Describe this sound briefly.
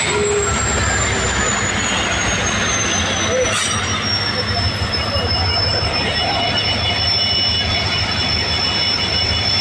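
Freight train rolling slowly past with its steel wheels squealing on the rails.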